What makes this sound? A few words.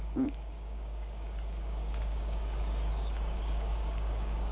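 owl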